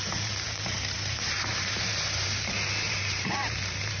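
Diced onion, carrot and potato sizzling steadily in a stainless steel frying pan on high heat as they brown and caramelise, with a wooden spoon stirring and scraping, giving scattered light clicks against the pan.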